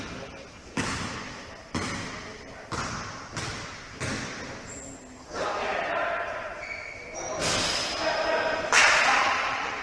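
Basketball dribbled on an indoor court floor, bouncing about once a second with echo in the big hall, then players' shouting voices with a few brief high squeaks, likely sneakers on the floor.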